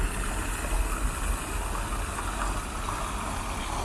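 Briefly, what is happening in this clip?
Steady low rumble and hiss of a running vehicle, with no distinct events.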